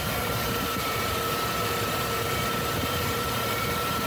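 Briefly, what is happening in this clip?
Scania P310 gas-engined skip loader truck running with its hydraulics working the skip-lifting arms.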